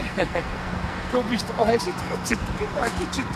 Trieste. right next to the port
27/12/2009. 15:30. Coming to town. a man asks for the car plate.
Trieste, Italy